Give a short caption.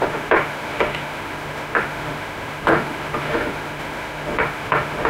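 Wooden spoon stirring a thick yogurt and mayonnaise sauce in a ceramic bowl, the spoon knocking against the bowl in irregular light clicks.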